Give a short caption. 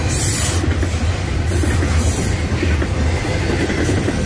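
Double-stack intermodal container train passing close by: the steady rumble and clatter of the well cars' steel wheels rolling over the rails.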